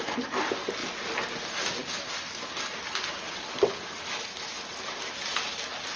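Paper and packing material rustling and crinkling as hands rummage inside a cardboard box, with one sharp tap about three and a half seconds in.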